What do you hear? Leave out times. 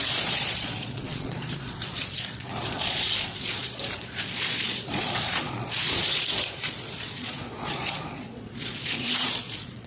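Dry banana-stem fibre and coloured strips crinkling and rustling in the hands as they are twisted and braided into a spinning-top cord, in irregular bursts with quieter gaps between.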